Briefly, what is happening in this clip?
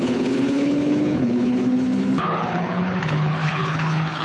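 Aston Martin Vantage GT3's twin-turbo V8 race engine at speed, its pitch climbing as it pulls through the gears, dropping at each upshift, and falling away as it slows.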